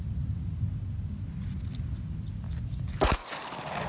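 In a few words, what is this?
pistol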